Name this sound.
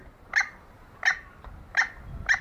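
junglefowl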